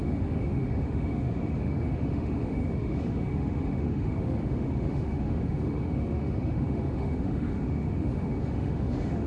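Airliner cabin noise at a window seat over the wing of an Airbus A321neo in flight: a steady deep rush of airflow and the CFM LEAP-1A turbofan engine, with a thin, steady high-pitched whine on top.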